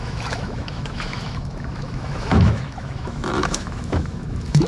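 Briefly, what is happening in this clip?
Scattered knocks and clunks against a metal boat hull.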